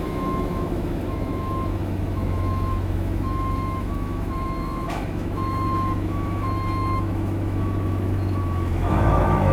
Road Works - Malvern Wells, Worcestershire, UK
Men and machines resurfacing the road. Recorded with a Sound devices Mix Pre 6 II and 2 Sennheiser MKH 8020s